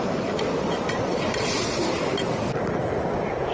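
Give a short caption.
Food frying in a pot with a steady sizzle, and a utensil stirring and clinking against the pot.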